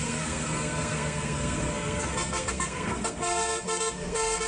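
A vehicle engine running on the road, with a horn honking in several blasts, short and longer, over the second half.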